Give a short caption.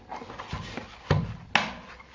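Hard-disk enclosure being handled: a few clicks and knocks of its casing and end cap.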